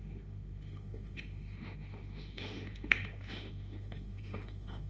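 Close-up chewing and biting of roast chicken, with wet mouth sounds and crackles, and one sharp crunch about three seconds in.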